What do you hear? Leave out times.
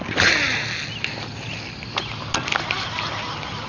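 A fishing rod cast with a buzzbait.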